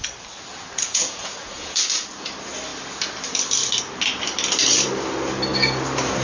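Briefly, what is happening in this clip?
Metal hand tools clinking: a socket, extension and ratchet being handled, with several sharp clinks.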